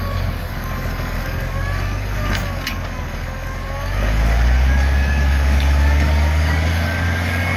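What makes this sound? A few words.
tractor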